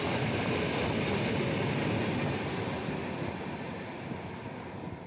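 Freight train of open-top wagons rolling past on the rails. The noise fades over the last few seconds as the end of the train goes by.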